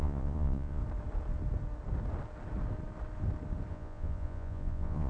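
Wind buffeting the microphone in uneven gusts, a heavy low rumble, with a faint steady hum underneath.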